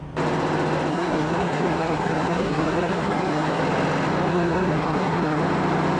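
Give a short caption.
Steady hum of an idling engine or machinery.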